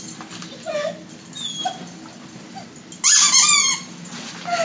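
Dog whining in short, soft whimpers, with one loud, high cry that falls in pitch about three seconds in.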